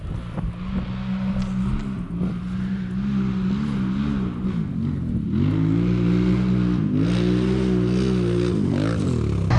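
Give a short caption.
ATV engine revving, its pitch rising and falling again and again under the throttle.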